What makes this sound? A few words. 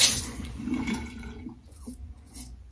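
water tap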